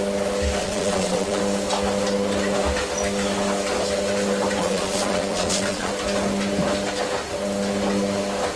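A steady hum of several held tones runs throughout, with faint rubbing as a cloth is wiped over wall tiles.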